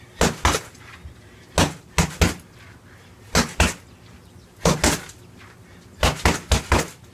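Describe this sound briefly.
Strikes landing on a free-standing heavy bag.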